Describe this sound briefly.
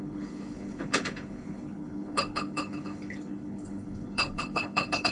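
Glassware clinking: a few sharp ringing chinks.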